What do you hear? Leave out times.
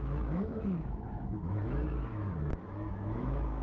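Twin-turbo V10 engine of a Dodge Viper drift car heard from inside the cabin, revving up and down again and again as it drifts.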